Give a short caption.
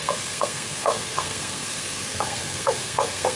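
Light, irregular tapping of a stylus or fingertip on the glass of an interactive touchscreen board during handwriting: about a dozen faint ticks in two short runs with a pause between.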